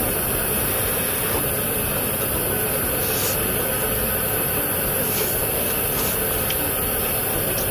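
Steady hiss and low rumble of a portable gas stove's burner running under a pot of stew, at an even level.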